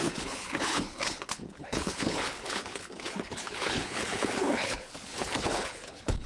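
Plastic wrapping and cardboard packaging rustling and crinkling as a light bar is cut free and pulled out of its box, with a dull low thump about six seconds in.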